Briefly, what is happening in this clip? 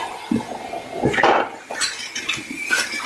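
Vacuum cleaner running while batteries are sucked up through its metal wand and hose. They clink and rattle in sharp, irregular clicks against the steady motor noise.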